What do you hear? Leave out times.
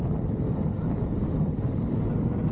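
A motorcycle under way: a steady low rumble of engine and wind on the microphone, with no change in pitch.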